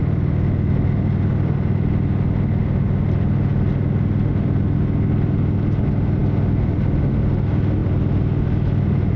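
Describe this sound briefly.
2015 Indian Roadmaster's Thunder Stroke 111 V-twin engine running steadily while the motorcycle cruises along the road.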